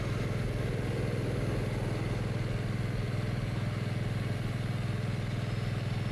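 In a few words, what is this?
engine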